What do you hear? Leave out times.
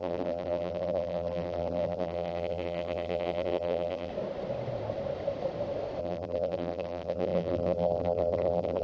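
Underwater sound through a compact camera's underwater housing: a steady hum with the gurgle of a scuba diver's regulator breathing.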